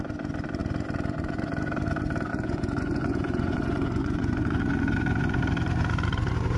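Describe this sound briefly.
Single-cylinder diesel engine of a two-wheel walking tractor running steadily under load as it churns through the mud of a flooded rice paddy.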